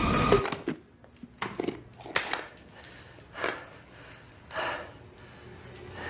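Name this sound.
flies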